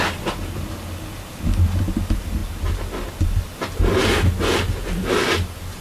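A cat rubbing and brushing against a cardboard cat house: scratchy rustling strokes, the loudest a little after three and a half seconds in and again about a second later, over a low rumble of the cardboard being pushed.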